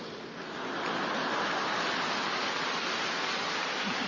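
Audience applause in a large hall, an even clatter of many hands that builds about a second in and then holds steady.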